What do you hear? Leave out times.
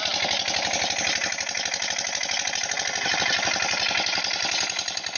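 25 HP Petter diesel engine running a tubewell pump with a steady, rapid beat, with water gushing from the outlet pipe.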